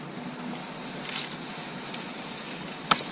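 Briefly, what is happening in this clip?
Hatchet chopping at a thin birch pole.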